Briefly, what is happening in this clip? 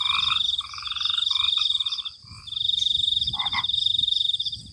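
A chorus of frogs calling.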